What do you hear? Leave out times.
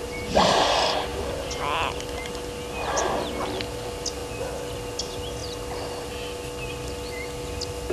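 Outdoor ambience at a bushveld waterhole: scattered short high chirps and ticks, a few breathy bursts of noise.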